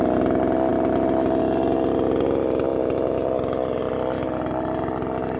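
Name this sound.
chainsaw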